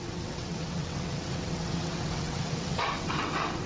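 Slices of picanha sizzling steadily on a hot flat-top griddle, with a low steady hum underneath.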